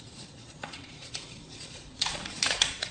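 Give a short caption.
A sheet of paper being folded and creased by hand: irregular crisp snaps, crackles and rustles as the creases are pressed and the paper is handled.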